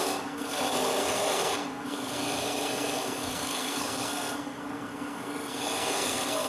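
Bowl gouge cutting into a wood blank spinning on a lathe, the cut coming in several passes with short breaks between them, over the steady hum of the lathe. The cuts are forming the flat shoulder beside a chuck tenon for the jaws to rest on.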